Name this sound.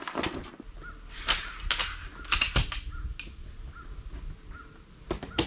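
crow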